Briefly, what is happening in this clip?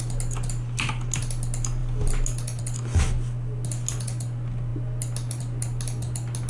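Computer keyboard keys and mouse buttons clicking in irregular flurries over a steady low hum: a 3D modeller working the keys and mouse.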